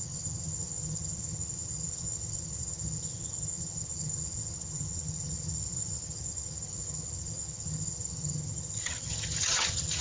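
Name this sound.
water splash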